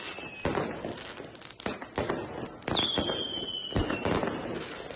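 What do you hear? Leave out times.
Firecrackers going off in a rapid series of sharp bangs and crackles.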